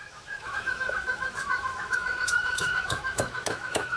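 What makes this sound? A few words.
mortar and pestle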